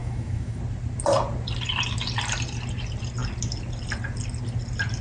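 A sharp click about a second in, then boiled water poured in a thin stream into a ceramic mug of coffee, a faint trickling splash.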